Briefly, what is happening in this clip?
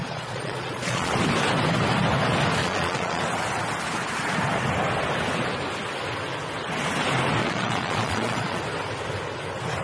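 Sea waves breaking and washing over rocks.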